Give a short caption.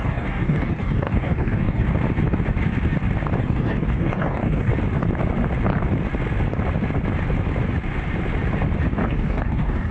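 Steady wind buffeting the microphone over the running engine and tyre noise of a moving vehicle.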